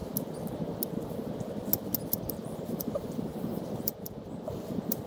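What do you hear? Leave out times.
Sorrel being harvested: a dozen or so small, sharp clicks of stems being taken off one by one, irregularly spaced, over light rustling of leaves.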